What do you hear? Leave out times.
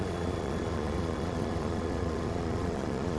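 LS MT342 tractor's diesel engine running steadily at raised throttle while it works the front loader.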